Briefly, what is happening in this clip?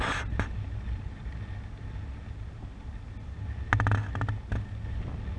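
Wind buffeting the microphone of a harness-mounted camera on a paraglider in flight.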